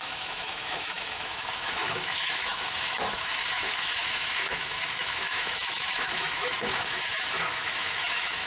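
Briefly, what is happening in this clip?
Breaded chicken pieces with diced onion and red pepper sizzling in oil in a frying pan.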